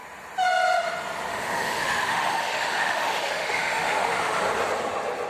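A passing train sounds one short horn blast about half a second in, its pitch dropping slightly as it ends, likely as a greeting to the trackside filmer. Then the train rushes past close by with loud wheel and rail noise.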